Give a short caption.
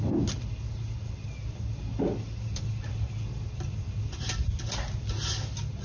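Metal kitchen utensils clinking and scraping against pots and dishes in short, irregular knocks, over a steady low hum.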